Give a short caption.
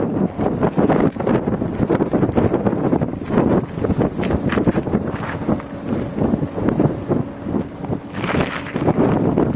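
Strong, gusty wind rushing and buffeting the microphone.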